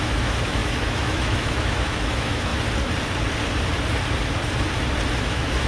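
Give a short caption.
Steady rain, an even hiss with a low rumble beneath it.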